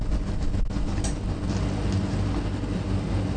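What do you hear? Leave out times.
Outdoor racecourse ambience at the starting stalls: a steady low hum with irregular louder knocks and rustles.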